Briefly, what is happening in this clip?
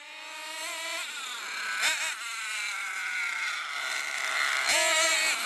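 Hot Bodies GTX2 radio-controlled truck's dual .26 nitro engines being driven, revving up and easing off again and again with rising and falling high-pitched sweeps.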